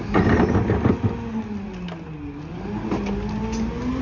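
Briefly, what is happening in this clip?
A Mack MRU garbage truck's diesel engine revving up and down as the PowerTrak rear-loader packer cycles, holding a raised, steady pitch while the blade runs. Bangs and clatter of wheeled carts being tipped against the hopper and trash dropping in.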